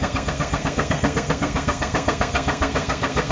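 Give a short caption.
Steam traction engine working hard under load driving a sawmill.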